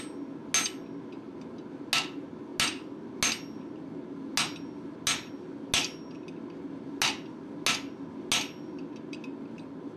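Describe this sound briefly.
Hand hammer striking the top die of a guillotine tool on the anvil, forging a 5/16-inch tenon on a hot steel bar.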